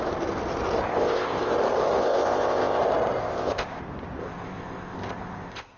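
Skateboard wheels rolling on rough pavement with a steady rumble that stops abruptly with a sharp clack a little under three and a half seconds in. Two lighter clicks follow near the end.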